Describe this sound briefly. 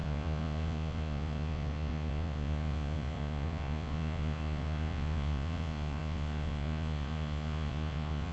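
Metra commuter train standing at the platform, giving a steady low rumble.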